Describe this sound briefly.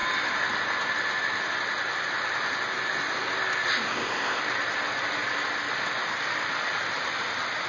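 HO-scale model coal train of hopper cars rolling along the layout's track, a steady rolling hiss of many wheels on the rails.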